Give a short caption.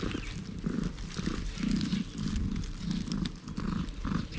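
A tabby-and-white cat purring as it is stroked on the head and chin.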